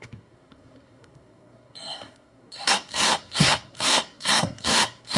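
Power drill driving a small screw through a bottle cap into a wooden handle in short trigger bursts. After a few faint handling clicks, a first short run comes about two seconds in, then a quick series of pulses, about two a second.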